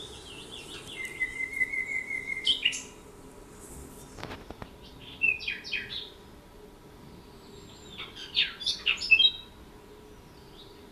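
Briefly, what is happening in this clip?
A small songbird chirping and singing in short phrases.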